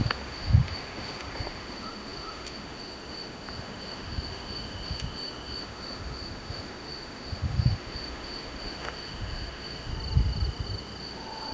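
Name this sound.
cricket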